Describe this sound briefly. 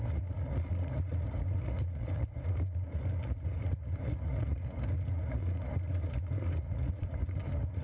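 Loud, steady low rumble of wind and ride vibration picked up by a seat-post-mounted GoPro Hero 2 in its housing as the bicycle rolls along a concrete sidewalk.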